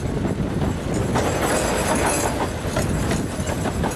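Narrow-gauge Talyllyn Railway carriage running along the line, heard from its open window: a steady rumble of wheels on rails with a few sharp clicks.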